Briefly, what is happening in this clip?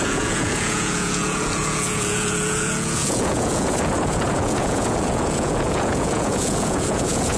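Small motorboat under way through choppy water.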